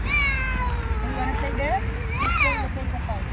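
A high voice making two drawn-out wordless calls: a long one that slides downward over about two seconds, then a short call that rises and falls about two and a half seconds in.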